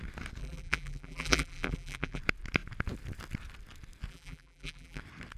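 Crunching, crackling handling noise from a rider shifting and getting up on snow with a body-worn camera: many irregular sharp clicks, the loudest about a second in.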